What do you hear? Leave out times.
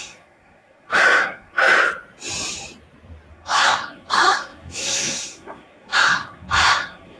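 A woman breathing hard through the mouth in a set rhythm: two short, sharp exhales, one per leg switch.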